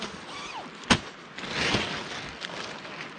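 Nylon tent fabric rustling as the tent is rolled up and packed into its carry bag, with one loud, sharp click about a third of the way in.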